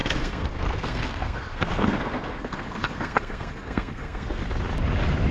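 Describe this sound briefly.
Enduro mountain bike racing down a rough dirt trail: wind rushing over the camera microphone and tyres rumbling over roots and rocks, with constant clattering knocks from the bike.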